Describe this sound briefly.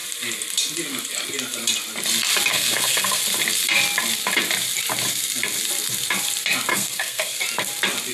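Minced garlic sizzling as it sautés in oil in a stainless steel pan, with a spatula scraping and tapping against the pan as it is stirred.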